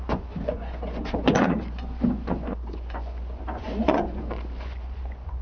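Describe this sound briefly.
A dirt bike being pushed up a metal loading ramp into a pickup bed and secured: irregular clanks, knocks and scrapes of the bike, ramp and truck bed, with the engine off.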